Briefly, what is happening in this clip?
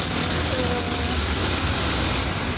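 Street traffic: a steady low rumble of cars driving past.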